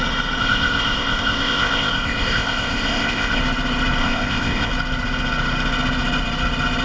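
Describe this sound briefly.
Vintage tractor engine running steadily, with a steady high whine over its low running note.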